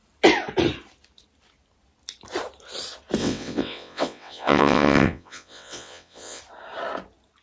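Two short blows of the nose into a tissue about half a second in, then scattered knocks and rustles of dish handling as a serving casserole lid is lifted, with the loudest burst about five seconds in.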